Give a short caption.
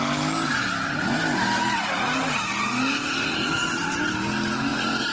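Drift car engine revving hard, its pitch rising and falling again and again as the driver works the throttle through the slides, with tyres squealing and skidding underneath.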